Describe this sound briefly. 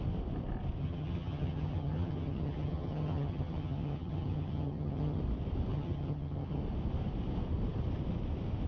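Airflow of a hang glider in flight buffeting the microphone of a camera mounted on the glider: a steady, loud rush of wind.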